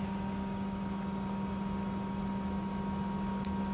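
Steady low electrical hum from bench test equipment, with a faint steady higher tone under it. A single sharp click near the end.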